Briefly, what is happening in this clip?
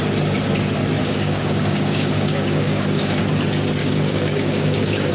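Aquarium pump running: water rushing and bubbling out of the tank's return pipe, over the pump's low steady hum.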